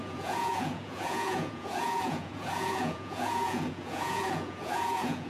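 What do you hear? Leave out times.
Print-head carriage of an F2-6090/I1600 flatbed UV printer shuttling back and forth across the bed while printing.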